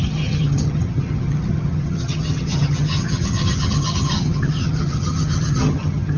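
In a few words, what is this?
toothbrush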